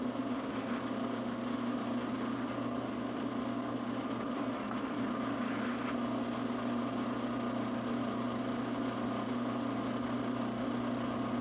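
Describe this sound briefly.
Benchtop drill press motor running steadily while a small twist bit is fed down into a metal piece clamped in a drill press vise, a constant machine hum with no let-up.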